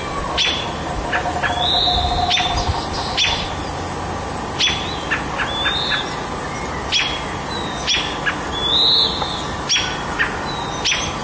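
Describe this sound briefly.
Small birds calling over and over.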